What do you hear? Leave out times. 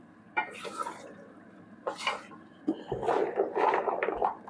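A wooden spoon stirs thick, sticky dried-jujube achaar in an aluminium pan, scraping the pan in short irregular bursts.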